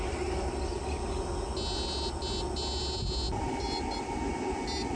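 Buzzing insect calls in short pulsed phrases, one longer stretch in the middle and a quick run of short pulses near the end, over a low rumble.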